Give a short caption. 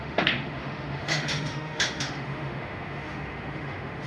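Snooker shot.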